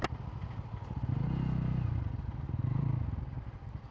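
Bajaj Pulsar N160's single-cylinder engine pulling away under throttle, its note swelling and easing twice as the bike gathers speed. There is a sharp click near the start.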